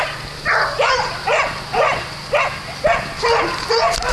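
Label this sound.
dog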